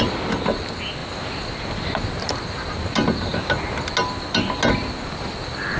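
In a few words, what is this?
wrench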